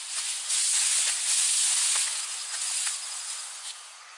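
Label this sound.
rustling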